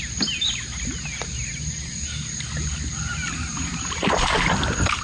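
Water splashing and sloshing around a small fishing boat, loudest from about four seconds in, with faint chirping in the first couple of seconds.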